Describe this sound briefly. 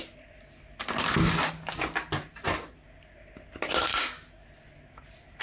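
Handling noise from a Umarex Glock 18C airsoft pistol: a series of plastic-and-metal clicks, clacks and rattles as its 50-round extended magazine is pulled from the grip and the gun is turned over.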